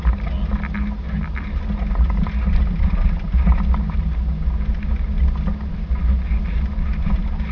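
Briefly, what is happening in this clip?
Cab interior noise of an articulated truck braking hard on a wet track under conventional ABS.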